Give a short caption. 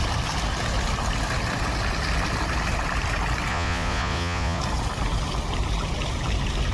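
Steady rush of running water over a low rumble.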